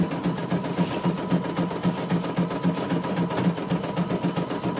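CNY E900 computerized embroidery machine stitching: the needle strokes in a fast, even rhythm over a steady motor whine.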